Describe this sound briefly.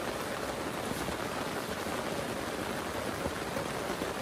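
Heavy rain pouring steadily, a dense, even patter with no breaks.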